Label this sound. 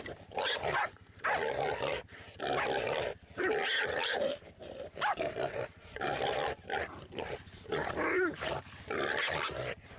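dogs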